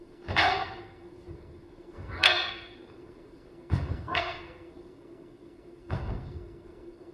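Long wooden fighting staffs clacking together in a bō-no-te staff-fighting bout, five sharp strikes with a short echo, two of them in quick succession about halfway through.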